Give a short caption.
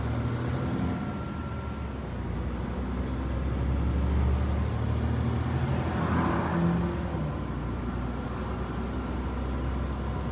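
Inside the cab of a Mercedes-Benz truck cruising on a motorway: a steady low engine drone with tyre and wind noise and a faint steady whine.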